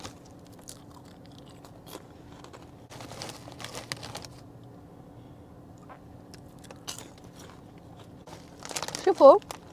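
Plastic snack bag crinkling as a hand rummages in it, with scattered crunches of Oreo-flavoured popcorn being bitten and chewed.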